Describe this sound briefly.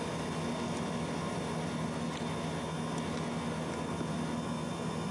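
R-22 refrigeration condensing unit running with a steady hum from its compressor and condenser fan.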